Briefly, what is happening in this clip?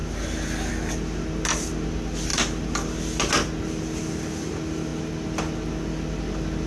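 A steady machine hum.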